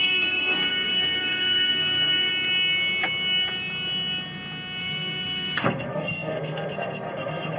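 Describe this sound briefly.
Detroit Diesel Series 60 truck engine running steadily at high idle during warm-up after a cold start. Over it.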